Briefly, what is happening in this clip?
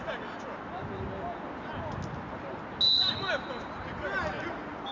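Players' voices calling across an outdoor football pitch.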